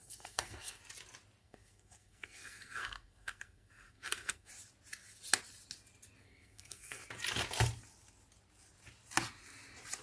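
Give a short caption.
Thick paper pages of a handmade junk journal being handled and turned: irregular rustling, page flaps and soft taps, with a few sharper, louder page turns.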